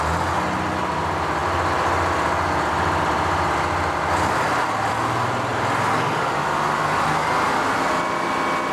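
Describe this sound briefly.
Old-style circular sawmill running.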